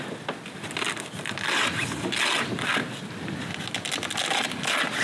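Perception Splash Kayak Crate, a fabric-sided crate, being folded flat by hand: a run of irregular crunches, crinkles and scrapes as its panels give way.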